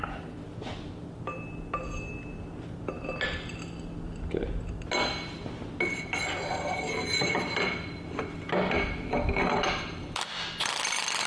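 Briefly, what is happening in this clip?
Steel parts and bolts clinking and knocking as a sprocket and brake disc are fitted to a small differential.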